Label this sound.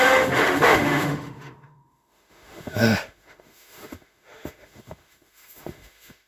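tractor engine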